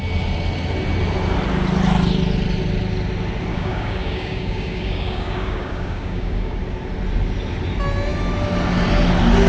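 Road traffic noise with a steady low rumble, heard from a moving vehicle. Near the end a container lorry passes close alongside and its engine grows loudest.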